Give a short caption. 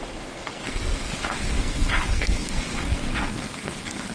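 Spaghetti and spiced sauce sizzling in a wok over a wood fire as handfuls of boiled noodles are dropped in, a steady hiss with scattered pops.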